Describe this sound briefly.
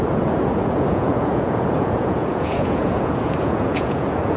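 Steady rushing noise of riding along a gravel trail: wind on the microphone over tyre and gravel rumble.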